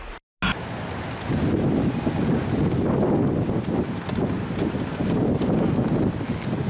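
Strong wind buffeting the camera microphone in gusts, starting about half a second in after a brief cut-out and click.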